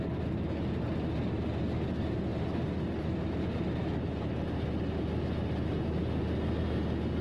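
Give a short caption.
Kubota DC-35 rice combine harvester running while harvesting: its diesel engine and the turning reel, cutter and auger make a loud, steady mechanical rumble and clatter.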